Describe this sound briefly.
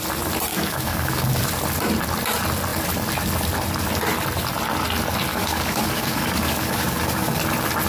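Pot of vegetable soup bubbling at a steady boil, with scattered clicks and scrapes of a metal spoon against the steel pot as the vegetables are stirred.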